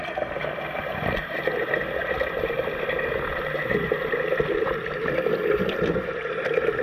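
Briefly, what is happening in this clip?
Tap water pouring into a bathtub, heard from a camera held under the water.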